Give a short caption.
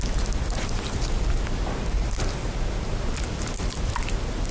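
Foley of hard-soled shoes on icy steps: an irregular scatter of small crisp crunches and clicks, over a low steady hum.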